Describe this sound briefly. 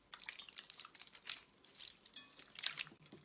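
Clear slime squelching and popping wetly as hands press and stretch it in a glass bowl.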